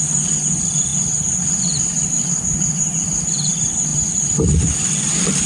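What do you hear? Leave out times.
Insects chirping steadily: a continuous high trill with an evenly pulsing chirp.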